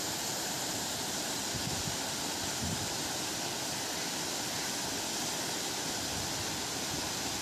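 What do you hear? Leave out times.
Steady rush of a river pouring over low rock-ledge falls and rapids. A few brief low gusts of wind hit the microphone.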